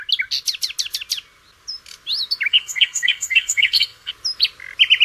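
Songbirds chirping: quick high notes sweeping in pitch, a short pause about one and a half seconds in, then more varied calls and a fast, even run of chirps near the end.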